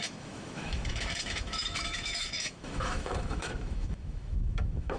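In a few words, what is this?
hand saw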